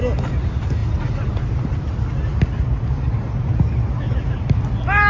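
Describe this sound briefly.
Football players shouting to each other during play.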